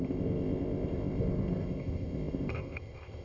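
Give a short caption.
Airflow buffeting the camera microphone on a tandem paraglider in flight: a loud, low, unsteady rush.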